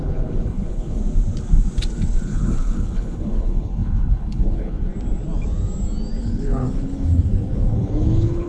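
Model airplane motors whining overhead, their pitch sliding up and down as the planes pass. Near the end one rises in pitch and settles into a steady hum. A low rumble runs underneath.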